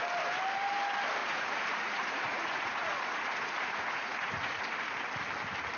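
Audience applauding and cheering, fading out near the end.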